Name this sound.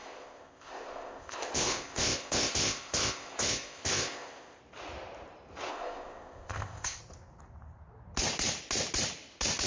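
suppressed rifle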